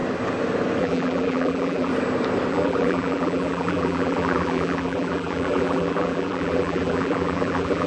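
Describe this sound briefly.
Semi-truck diesel engines idling: a loud, steady drone with an even hum running through it.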